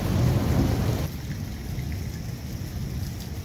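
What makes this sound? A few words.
thunderstorm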